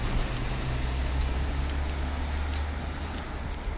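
Street noise with a motor vehicle's engine running steadily as a low hum, which fades out near the end.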